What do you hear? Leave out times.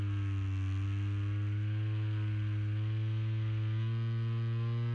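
RC airplane's motor and propeller running at full power, heard from on board.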